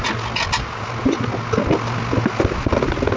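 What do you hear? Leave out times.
Kitchen knife mincing ginger on a plastic cutting board.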